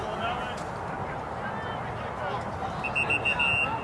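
A run of four quick, high-pitched beeps about three seconds in, the loudest thing heard. Underneath is a steady open-air background with faint, distant voices.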